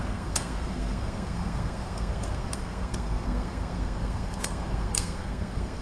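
A few sharp, light metallic clicks of a piston ring being worked by hand into the top groove of a motorcycle piston, spaced irregularly over a low steady hum.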